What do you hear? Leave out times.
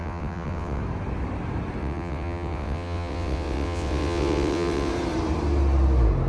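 Car engines and exhausts as cars drive slowly past.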